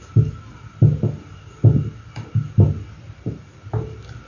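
Long wooden spoon stirring thick corn semolina porridge in a stainless steel pot: soft, irregular low thuds and slops, about two a second.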